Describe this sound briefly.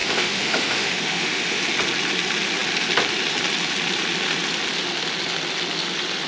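Fried rice sizzling in a hot nonstick skillet on a two-burner camp stove.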